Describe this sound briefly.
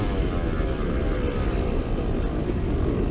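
A 1995 Honda CRE 250 two-stroke enduro motorcycle being ridden, its engine revving up and down as the rider works the throttle, the pitch rising and falling throughout.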